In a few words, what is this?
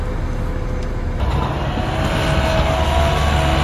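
wheel loader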